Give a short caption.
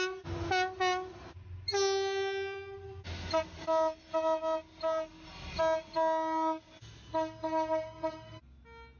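Train horns sounding in a run of clips.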